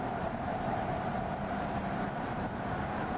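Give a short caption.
Tokyu 5000 series electric train running through a subway tunnel, heard from inside the passenger car: a steady loud rumble of wheels and tunnel noise with a constant hum.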